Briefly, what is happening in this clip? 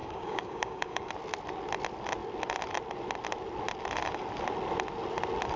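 Road bike rolling at speed on asphalt in a race pack, heard through a handlebar-mounted action camera: steady tyre and wind noise with a constant hum, broken by frequent small knocks and rattles from road vibration.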